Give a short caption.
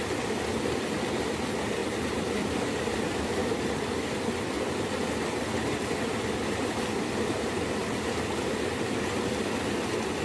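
Steady rush of fast-flowing water in a narrow rice-field irrigation channel.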